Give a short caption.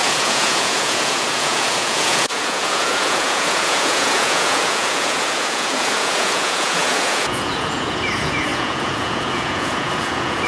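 Hot spring water rushing through the wooden channels and down the falls of the Yubatake at Kusatsu Onsen: a steady, dense rush of water.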